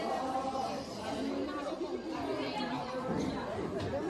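Several people talking at once: crowd chatter, with overlapping voices.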